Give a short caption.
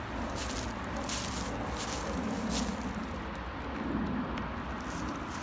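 Wind on the microphone over a steady low rumble.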